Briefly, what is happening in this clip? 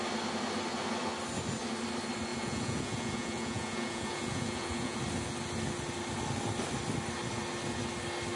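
Table saw with a 24-tooth alternating top bevel blade ripping acrylic glass sheets: a steady, loud noise of motor and cutting with a few held tones from the spinning blade.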